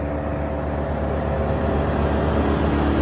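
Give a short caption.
Bandit 1290 brush chipper running steadily, a constant engine-and-machine drone.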